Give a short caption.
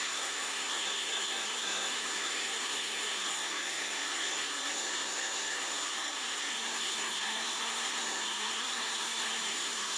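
Pressure washer running a foam cannon.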